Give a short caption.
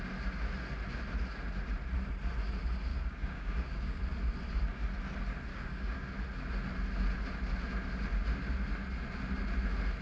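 Triumph Tiger 955i's three-cylinder engine running steadily at road speed on gravel, with a heavy low rumble of wind and tyre noise on the microphone.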